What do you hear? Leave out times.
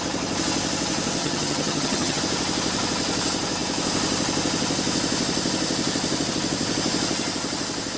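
Band sawmill running steadily as its blade rips mahogany boards: a constant machine drone with a high hiss of cutting.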